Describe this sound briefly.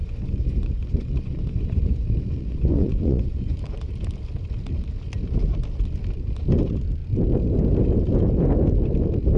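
Wind buffeting the microphone on a moving bicycle, with steady tyre rumble over a rough track. The rumble dips briefly a few times.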